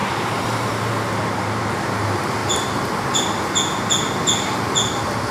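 A regular series of short, high chirps, about two or three a second, starting about two seconds in, over steady background noise.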